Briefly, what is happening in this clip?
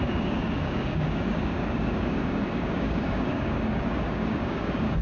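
Interior running noise of an R160A subway car rolling into a station: a steady rumble of wheels on rail.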